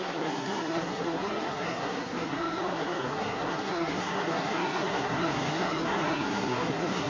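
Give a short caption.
New York City subway trains running through an underground station: a steady loud rumble and clatter of steel wheels on the rails, with a faint wheel squeal.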